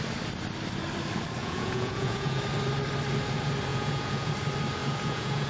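Boat outboard motor running steadily at speed, a low engine hum that grows a little stronger about halfway through, over a wash of water noise.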